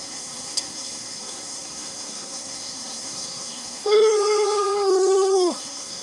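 A petrol-fuelled MSR WhisperLite camping stove burning with a steady hiss. Past the middle a loud howled note is held for about a second and a half, dropping slightly in pitch before it falls away.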